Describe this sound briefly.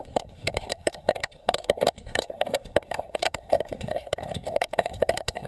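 Camera mounted on a dog, jostled as the dog moves about: a dense, continuous clatter of small knocks and rubbing on the mount.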